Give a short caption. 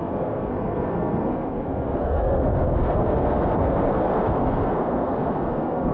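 River rapids rushing steadily.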